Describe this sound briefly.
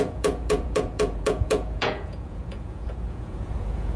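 Hammer striking a punch to drive a transmission main shaft bearing into its case, seating it a little at a time. The metallic taps are sharp and ringing and come in short runs of two to ten, with pauses between the runs.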